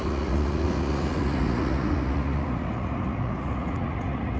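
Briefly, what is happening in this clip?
Garbage compactor truck's diesel engine running with a steady low rumble.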